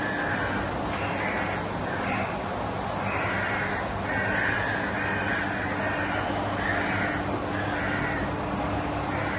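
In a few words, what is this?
bird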